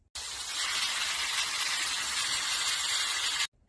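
Airbrush spraying paint: one steady hiss of compressed air that starts suddenly a moment in and cuts off just before the end.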